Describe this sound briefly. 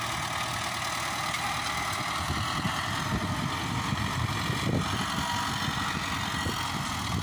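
Farm tractor engine running steadily under load while it pulls a multi-row seed planter across the field.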